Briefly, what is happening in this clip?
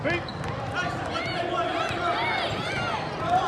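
Sounds of a basketball game on a hardwood gym floor: sneakers squeaking in short chirps and a ball bouncing, over a steady murmur of voices in the gym.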